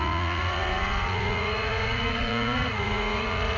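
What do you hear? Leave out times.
Racing motorcycle engine under load on track, its pitch climbing and falling as the bike accelerates and slows through corners.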